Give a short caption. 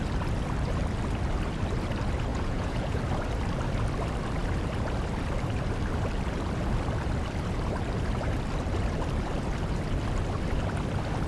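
Steady, even rushing noise, the unchanging masking sound bed of a subliminal affirmation track.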